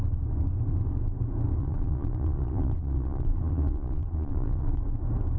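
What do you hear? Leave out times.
Steady low rumble of a bicycle rolling over tarmac, with road vibration and tyre noise carried through the mount into an action camera fixed low on the bike's front end.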